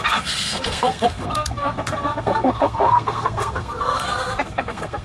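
A flock of hens clucking in short calls, over many quick clicks.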